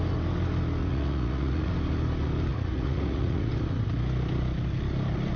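Motorcycle engines running steadily while riding slowly over a rocky dirt trail, heard from the following bike, with a steady hiss of tyre and wind noise over the engine.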